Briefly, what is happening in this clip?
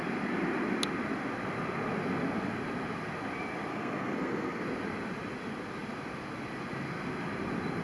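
Airbus A380's four turbofan engines at taxi power, a steady distant rumble.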